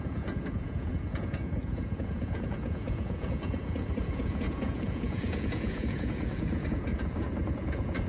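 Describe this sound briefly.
Rail speeder (track motorcar) running along the rails, heard from aboard: its small engine beats at a rapid, steady pace over low rumbling track noise.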